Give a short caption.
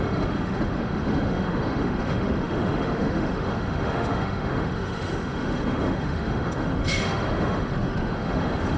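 Steady wind rush on the microphone of a camera carried on a moving motorcycle, blended with the drone of engine and tyre noise in traffic.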